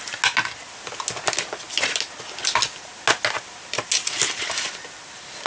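Irregular light clicks and taps of small hard objects being picked up and set down while craft supplies are rummaged through.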